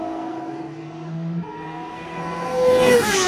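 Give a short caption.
Ferrari race cars passing on the circuit at speed, the engine note dropping in steps through gear changes.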